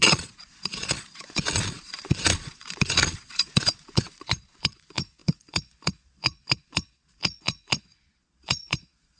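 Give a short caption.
Short-handled mattock chopping into stony, root-filled earth.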